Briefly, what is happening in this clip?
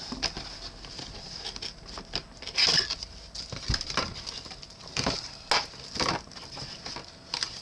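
A cardboard trading-card box is opened and its wrapped card packs handled: irregular rustling and crinkling of packaging, broken by sharp clicks and taps, a few of them much louder.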